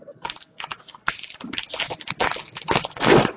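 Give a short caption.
Foil hockey-card pack wrapper crinkling and tearing as it is opened by hand.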